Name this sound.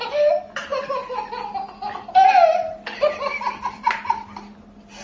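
baby laughing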